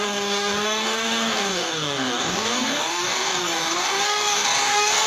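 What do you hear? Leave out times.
Electric hand drill boring an anchor hole into a masonry wall.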